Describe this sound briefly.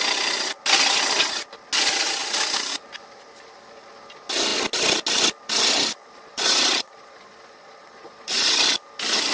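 Bowl gouge cutting into a spinning fruitwood bowl blank on a wood lathe, hollowing out the centre.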